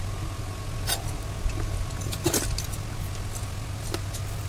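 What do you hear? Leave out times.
Light clicks and taps of a thin jumper wire and a soldering iron being handled on a workbench: about four sharp ticks spread out.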